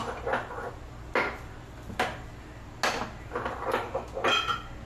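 Kitchen dishes and utensils knocking and clinking, about six separate sharp knocks a second or so apart, as food is served onto a plate.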